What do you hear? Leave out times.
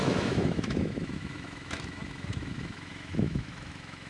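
Arctic Cat Wildcat Sport UTV engine revving in repeated surges and dropping back as the machine crawls up over rock ledges, with scattered knocks and scrapes from the tyres and underbody on the rock.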